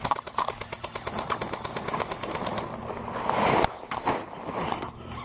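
Airsoft rifle firing full-auto: a rapid, even stream of about fourteen shots a second for roughly three seconds, then another burst near the end. In between, a rustling scrape of gear against the microphone.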